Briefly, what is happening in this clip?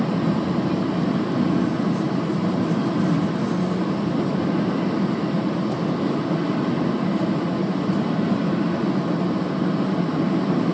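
Double-stack intermodal well cars of a freight train rolling past a grade crossing: a steady rumble of steel wheels on the rails.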